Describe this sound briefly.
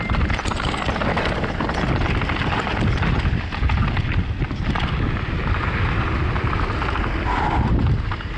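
Electric mountain bike descending a loose dirt and rock trail: a continuous rumble of wind on the camera's microphone and tyres over gravel, with frequent knocks and rattles from the bike going over stones.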